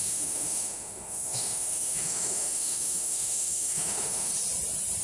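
Steady high-pitched hiss of factory machinery running on the shop floor.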